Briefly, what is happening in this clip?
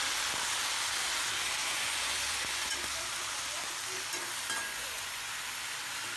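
Chopped mustard greens sizzling in hot oil in a wok as they are stir-fried with a spatula.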